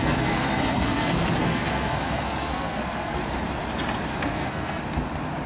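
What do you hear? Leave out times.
Southern Class 455 electric train rolling over a steel girder railway bridge.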